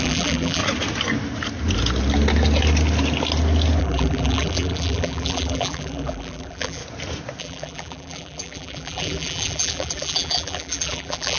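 Large long-haired dog chewing and crunching a chicken head with a deworming pill inside, eating it off a concrete floor. A low rumble runs from about one and a half to five and a half seconds in, and scattered clicks come near the end.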